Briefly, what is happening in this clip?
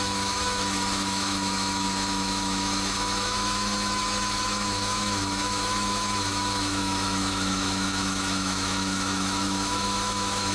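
Handheld power sander with a hose, running steadily on a car's rear quarter panel, with a high, slightly wavering whine over a lower hum.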